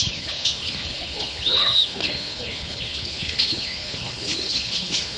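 Small birds chirping, short high calls repeating every fraction of a second, with a louder call about two seconds in.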